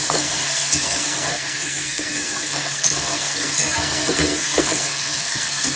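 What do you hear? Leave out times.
Potato chips deep-frying in hot oil.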